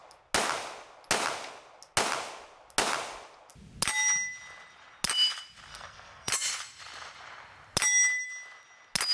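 Springfield XD-M Elite pistol firing nine shots, about one a second. The first four are unsuppressed and echo. The last five are fired with a SilencerCo Omega 36M suppressor fitted, and several are followed by steel plate targets ringing.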